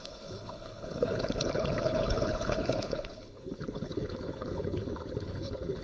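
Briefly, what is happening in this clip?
Muffled underwater sound picked up through a waterproof camera housing: a steady rushing of water with scattered sharp clicks.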